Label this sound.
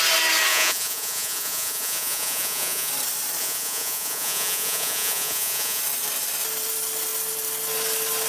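welder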